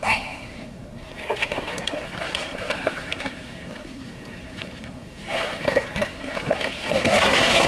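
Water splashing and knocks against a kayak, with scattered knocks at first and a loud, busy spell of splashing over the last few seconds as the hooked yellowtail is brought to the boat and landed.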